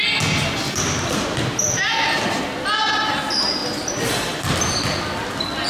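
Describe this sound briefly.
Basketball game sounds in a gymnasium: a basketball bouncing on the hardwood court, with players and spectators calling out throughout.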